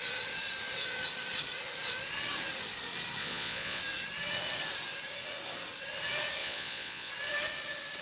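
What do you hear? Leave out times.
Handheld angle grinder with a flap disc grinding the joints of a stainless steel tube frame, its whine rising and sagging as it is pressed on and eased off.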